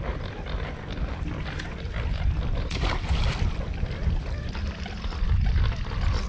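Water splashing and trickling at the surface beside the boat, under a low wind rumble on the microphone that swells near the end, with one sharp click about two and a half seconds in.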